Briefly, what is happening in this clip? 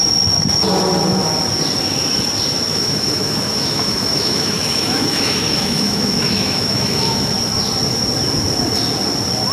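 Insects droning: one steady high-pitched whine that does not change.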